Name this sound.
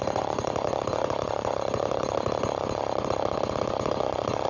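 chainsaw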